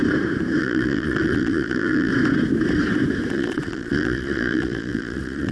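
Skis sliding and scraping steadily over wind-crusted snow on a downhill run, a rough continuous hiss with a few light clicks.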